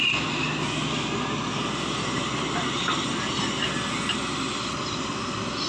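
Shantui crawler excavator's diesel engine running steadily under hydraulic load as the boom swings and the bucket lowers into wet mud.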